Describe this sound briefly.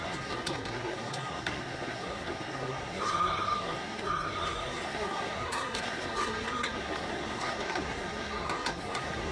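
Steady mechanical rumble of running machinery.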